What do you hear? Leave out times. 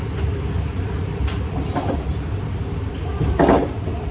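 Light knocks and clatters of a metal frying pan and a wooden spatula on a gas stove's burner grate, about six in all.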